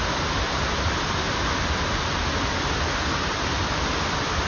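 Steady, even rushing of falling water, as from a dam outlet or a heavy downpour.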